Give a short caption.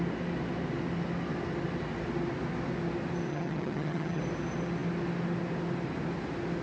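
TTC subway train pulling into the station platform: a steady rumble of the cars rolling past with a low hum, slowing to a stop.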